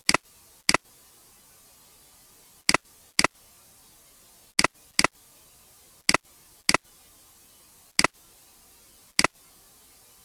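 Computer mouse clicking: ten sharp, short clicks, mostly in pairs about half a second apart, spread through otherwise near-silent room tone.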